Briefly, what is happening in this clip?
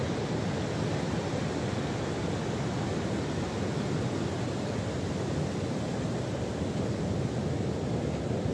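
Surf breaking and washing up a sandy beach: a steady, continuous rush of waves.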